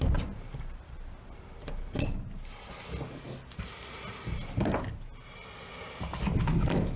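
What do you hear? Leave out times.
A folding knife cutting and scraping the rubber jacket of a power-tool cord while it is stripped, with scattered sharp knocks and rustles as the cord and tools are handled and set down.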